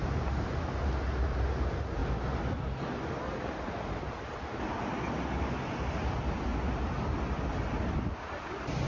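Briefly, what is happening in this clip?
Steady rushing city traffic noise with wind buffeting the microphone, a low rumble underneath.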